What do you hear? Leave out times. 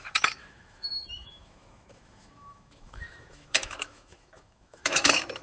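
Goats eating feed from a wooden trough: crunching and clattering in short spells.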